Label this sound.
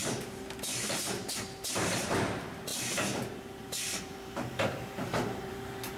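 packaging machine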